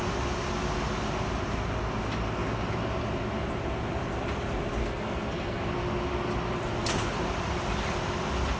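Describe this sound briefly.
Volvo bus running steadily at road speed, heard inside the cabin: a constant engine hum mixed with tyre and road noise, with a couple of short clicks.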